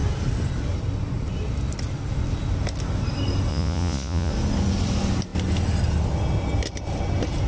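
Steady low rumble of a running motor, with two short sharp clicks about five and a half and six and a half seconds in.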